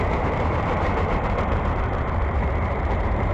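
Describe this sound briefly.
Freight train of covered hoppers, gondolas and boxcars rolling past close by: a loud, steady rumble of steel wheels on the rails.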